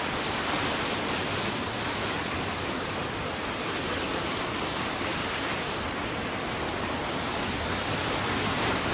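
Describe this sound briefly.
Flooded Boquet River rushing past in a steady, loud torrent.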